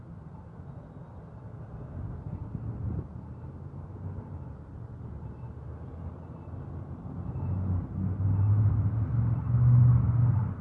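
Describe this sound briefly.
A car driving slowly along a street.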